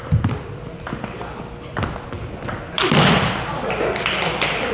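Table tennis rally: a ping-pong ball ticking lightly off the paddles and table about once a second, then a loud hard hit about three seconds in that echoes through the hall and ends the point. Spectators' voices rise after it.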